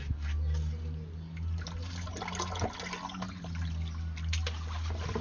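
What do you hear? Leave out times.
Sewage sloshing and gurgling in a flooded drain inspection chamber as drain rods with a rubber plunger are worked into the blocked outlet pipe, with irregular splashes and knocks.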